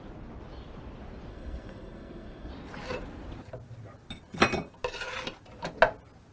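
A faint, steady outdoor background, then kitchen clatter over the last few seconds: about five sharp knocks and clinks of dishes and utensils.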